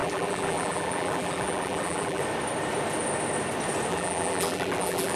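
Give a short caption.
Cabin noise inside a MAN NL323F A22 single-deck bus moving slowly.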